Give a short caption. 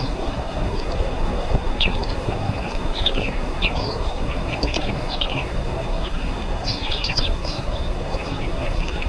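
Small songbirds calling throughout: many short, high chirps, often in quick clusters, over a steady low background rush.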